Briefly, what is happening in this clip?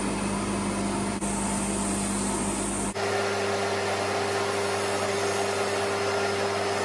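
Bench polishing motor running steadily.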